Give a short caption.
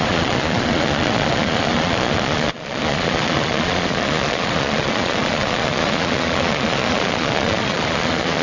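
Flash-flood water rushing through a desert wash: a steady, dense churn of fast floodwater, with water pouring over a retaining wall.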